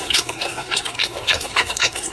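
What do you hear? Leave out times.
Close-miked chewing of noodles in sauce.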